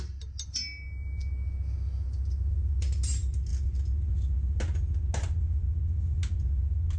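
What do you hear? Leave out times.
A steady low rumble throughout.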